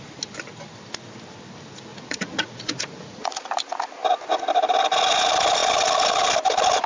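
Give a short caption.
Hand hacksaw cutting through a metal rod clamped in a bench vice: a steady rasping with a ringing note, stopping briefly several times.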